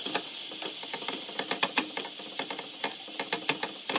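Cubed tri-tip beef sizzling in oil in a stainless steel pan, a steady faint sizzle, with many quick clicks and scrapes of a wooden spatula turning the pieces against the pan.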